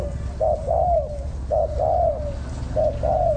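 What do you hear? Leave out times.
Caged spotted dove cooing over and over, phrase after phrase with short gaps.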